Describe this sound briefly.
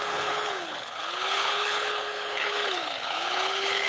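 Handheld power tool cutting gauge holes in a foam-padded gauge panel insert.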